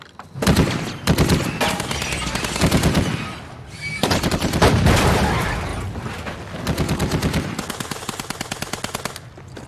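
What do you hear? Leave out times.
Battle gunfire: repeated bursts of rapid automatic weapon fire, one run of shots after another.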